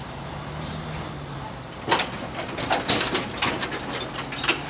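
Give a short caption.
Mobile crane's diesel engine running steadily while it holds a suspended 40-foot shipping container.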